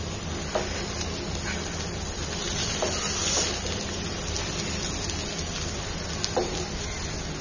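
A spatula stirring cooked, dry moong dal in a pot, with a soft steady sizzle from the pot and a few light taps of the spatula.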